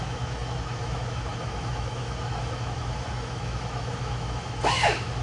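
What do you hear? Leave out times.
Inco Pinnacle Bridgeport-type vertical milling machine running steadily with its boring head spinning in a connecting rod's big-end bore.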